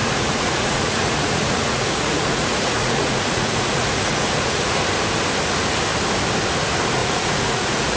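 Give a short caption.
The Pigeon River's waterfall, Minnesota's highest, pouring over its rock ledge in heavy flow: a steady, loud rush of falling water.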